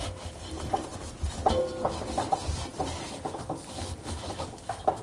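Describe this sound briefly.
Sponge scrubbing the rubber door gasket of a front-load washing machine: irregular rubbing and scraping strokes.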